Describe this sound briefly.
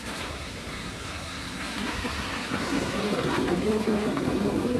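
SBB Ee 3/3 electric shunting locomotive rolling past on depot track.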